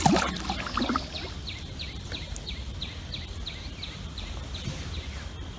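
A bird calling a long run of short, high, falling notes, about three a second, faint over quiet river ambience. A few louder, lower sounds come in the first second or so.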